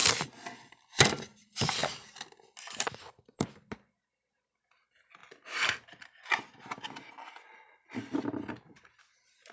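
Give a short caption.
Intermittent handling noise.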